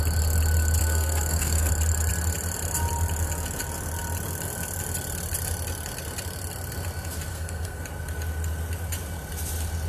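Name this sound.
diesel locomotive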